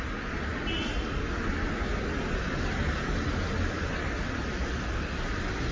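Busy city street ambience: a steady rumble of passing traffic, with a brief high-pitched tone about a second in.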